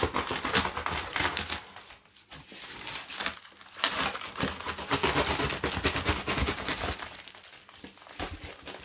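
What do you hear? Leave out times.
A knife cutting through yellow plastic packing tape wrapped around a box, the tape crinkling and tearing with scraping clicks.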